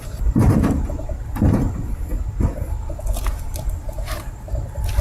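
Several light knocks and rattles, about one a second, from hand work on the air-conditioner condenser's metal capacitor bracket.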